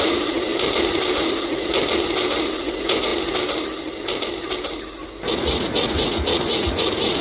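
Rail King battery toy train running on its plastic track, its small geared motor and wheels making a steady mechanical whirr with rapid, rhythmic clicking. About five seconds in, the clicking turns louder and more even.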